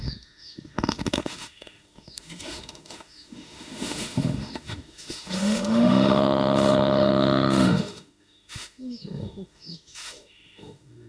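A Cape buffalo bull bellowing in distress as lions pull it down: one long, loud bellow of about two and a half seconds midway. Scattered knocks come early, and a bird's short falling chirps repeat faintly throughout.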